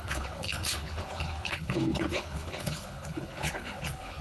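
A person eating rice and curry by hand: fingers mixing and scooping food on a plate, and chewing, heard as many small irregular clicks and smacks.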